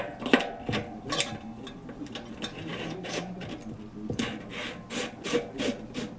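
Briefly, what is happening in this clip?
Metal parts at a bicycle's rear hub clinking and scraping as a single-speed sprocket, spacers and lock ring are fitted onto the freehub by hand.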